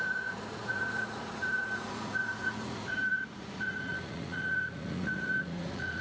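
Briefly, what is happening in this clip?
Volvo L70F wheel loader's diesel engine running under load, its pitch rising and falling as it works.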